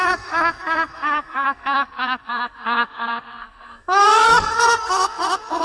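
A voice-like cry: a run of short pitched yelps, about four a second, slowly falling in pitch, then a louder rising wail about four seconds in that breaks up into more yelps.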